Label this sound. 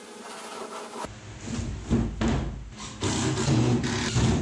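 cordless drill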